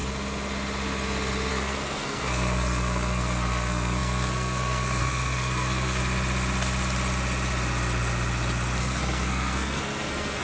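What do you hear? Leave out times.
1988 Caterpillar D4C crawler dozer's diesel engine running steadily while the machine works its blade against a tree's root ball.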